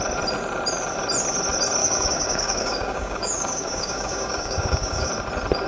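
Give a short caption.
Woodland songbirds singing and calling.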